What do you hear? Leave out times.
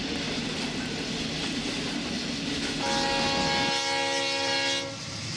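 Union Pacific diesel locomotives' multi-note air horns sounding in repeated blasts over the rumble and wheel clatter of fast freight trains passing.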